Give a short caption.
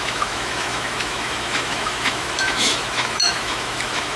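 Chopsticks stirring chilled ramen noodles in sauce in a ceramic bowl: soft wet mixing sounds.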